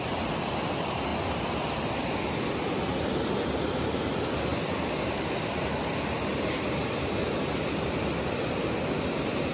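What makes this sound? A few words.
waterfall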